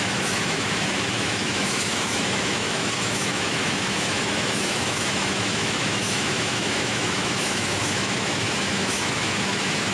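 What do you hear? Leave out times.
Three-head wood drilling machine running: a loud, steady rushing noise from its drill motors and dust extraction, with a faint low hum underneath.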